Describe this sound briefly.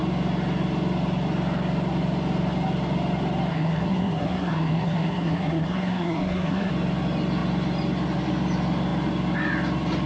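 Steady low hum inside the driver's cab of a 13000-series conventional EMU train.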